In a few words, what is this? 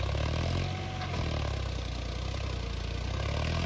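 tractor engine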